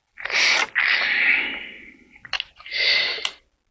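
A man's breathing close to the microphone: a sharp sniff or puff about half a second in, a long breath out, then another breath about three seconds in. A few small clicks fall in between.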